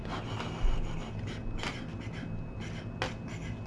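Tarot cards being shuffled and handled: a continuous papery rubbing with a few louder strokes scattered through it.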